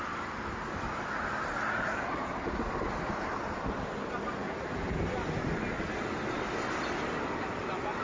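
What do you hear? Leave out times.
Road traffic.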